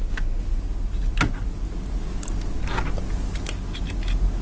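Scattered small plastic clicks and rubbing as fingers flex and push the body shell of a Kato N gauge 0 Series Shinkansen motor car up off its frame, unhooking it from its locking pins, with a slightly louder burst of handling noise around the middle.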